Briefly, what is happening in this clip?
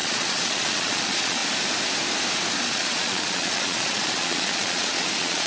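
Small waterfall cascading over rock.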